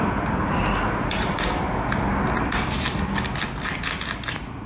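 Light clicks and taps of a precision screwdriver and small steel screws as the battery screws of a MacBook Air 13" are worked out, a cluster of sharp ticks through the middle of the stretch, over a steady low background hum.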